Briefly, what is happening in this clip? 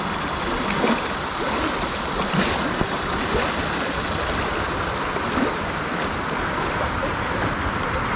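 Shallow, rocky river flowing steadily: a constant rushing hiss of moving water.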